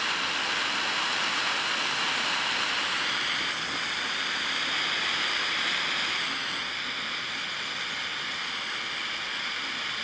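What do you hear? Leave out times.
Steady hiss of gas torch flames: an HHO (oxyhydrogen) water torch and a butane micro torch burning against a steel plate. The hiss shifts in level a few times.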